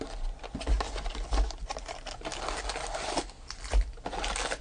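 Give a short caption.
Foil trading-card pack wrappers crinkling and tearing as they are opened and handled by hand, in irregular rustling bursts with small clicks.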